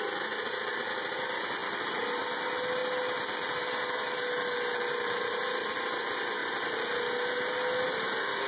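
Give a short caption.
A 1976 Arctic Cat 340 Super Mod liquid-cooled race snowmobile's two-stroke engine runs loud and steady at a fast idle.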